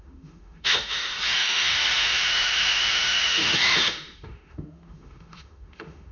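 Cordless drill starting suddenly about half a second in and running steadily for about three seconds, boring a pilot hole in the plastic base of a gas leaf blower for a rubber foot's screw. Its pitch rises briefly just before it stops.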